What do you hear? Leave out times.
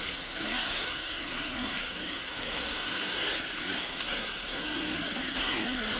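Dirt bike engines revving up and down with the throttle, the on-board bike loudest, heard from a helmet-mounted camera over steady rushing noise.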